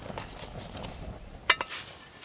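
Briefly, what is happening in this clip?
Wooden spatula knocking and scraping on a flat iron griddle pan as flatbread dough is lifted and pressed, a few sharp clicks.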